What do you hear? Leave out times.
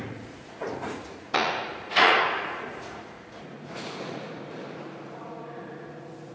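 Heavy metal equipment being handled in a large, echoing hall.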